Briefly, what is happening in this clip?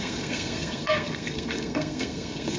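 Wooden spatula stirring beef curry in a metal pressure cooker pot, knocking and scraping against the pot at irregular intervals over a steady sizzle of the curry frying.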